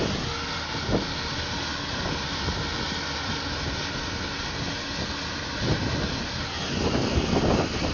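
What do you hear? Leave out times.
Wind rushing and buffeting over the microphone of a handlebar-mounted phone on a moving bicycle, mixed with the drone of a farm tractor's engine ahead.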